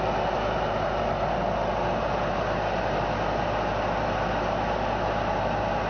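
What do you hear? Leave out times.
Bobcat 873 skid steer loader's 73.5 HP Deutz diesel engine running steadily while the loader arms are raised.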